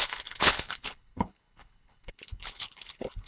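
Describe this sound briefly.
Foil trading-card packs being torn open and their wrappers crinkled by hand: a run of short, sharp rips and crackles at irregular intervals.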